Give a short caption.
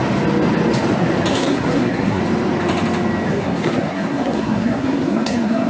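Cabin sound of a Scania K280 city bus under way: the engine and drivetrain run with a steady hum and a higher whine that falls slowly and rises again. A handful of short rattles and clicks come from the bus interior as it moves.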